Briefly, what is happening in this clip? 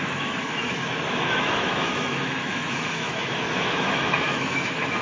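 Heavy mining machinery running steadily, heard from inside an operator's cab: a loud, even, low drone with a dense rumble over it.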